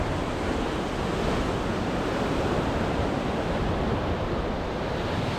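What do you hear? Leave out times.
Ocean surf washing in steadily, with wind buffeting the microphone.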